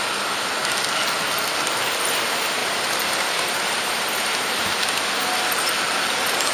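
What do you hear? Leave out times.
HO-scale model train running along the layout track: a steady rushing hiss of small wheels on the rails, with faint scattered clicks.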